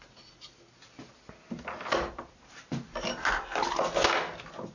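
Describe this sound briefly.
Metal clinks and clunks from setting up work on a stopped lathe.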